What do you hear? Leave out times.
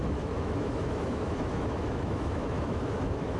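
Moving passenger train heard from inside the carriage: a loud, steady rush of wheel and track noise.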